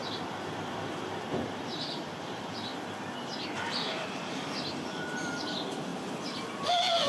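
House sparrows chirping at a seed feeder: short, faint chirps repeated every half second or so, then two louder calls near the end.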